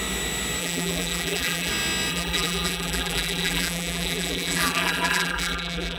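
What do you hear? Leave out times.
Table saw running.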